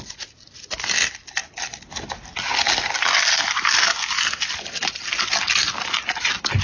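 Goldendoodle biting and chewing a crispy capelin, a run of sharp crackling crunches. The crunching is thickest from about two and a half to four and a half seconds in, with scattered crunches before and after.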